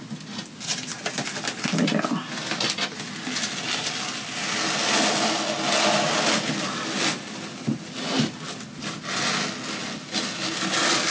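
Adhesive plastic silkscreen transfer being peeled slowly off a painted board: a faint crackling rustle with small clicks, swelling near the middle as more of the sheet comes away.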